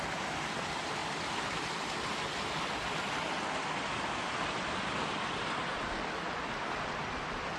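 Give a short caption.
Steady rushing of flowing creek water, an even hiss.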